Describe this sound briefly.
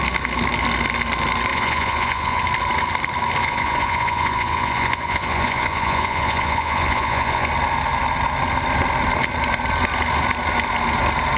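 Buell XB12S's air-cooled 45-degree V-twin running under way, heard through a GoPro in its housing along with wind rush; the engine note rises and falls gently as speed changes.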